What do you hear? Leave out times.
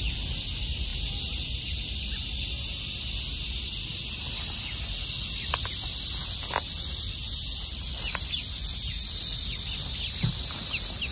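Steady high-pitched insect chorus.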